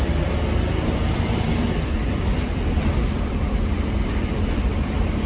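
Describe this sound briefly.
Interior ride noise of a Scania K230UB low-floor bus, heard from the rear seats.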